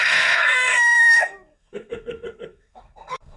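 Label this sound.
chicken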